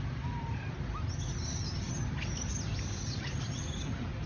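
Young macaques giving a cluster of high-pitched squeaks, starting about a second in and lasting about two seconds, over a steady low rumble.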